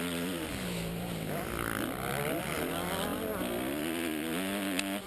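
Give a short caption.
Honda 250cc motocross bike engine heard on board, revving hard under racing load, its pitch climbing and dropping again and again as the rider works the throttle and shifts.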